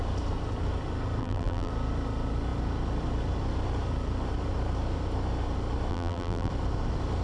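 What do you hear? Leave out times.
Honda XRE300's single-cylinder engine running steadily as the motorcycle rides along a dirt road.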